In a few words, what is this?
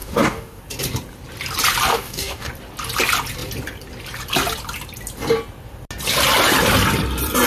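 water tap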